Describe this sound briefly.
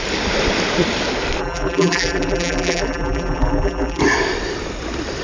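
Steady wash of small waves on a sandy beach.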